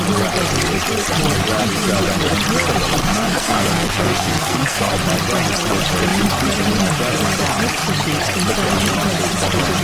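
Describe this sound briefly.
Steady flowing, trickling water like a running stream, at an even level throughout, with a faint, blurred murmur of layered voices buried beneath it: subliminal affirmations masked under the water sound.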